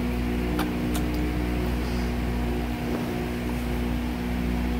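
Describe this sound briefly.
Steady electrical hum with a low rumble and hiss.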